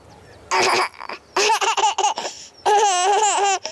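A baby giggling and laughing in three short bouts.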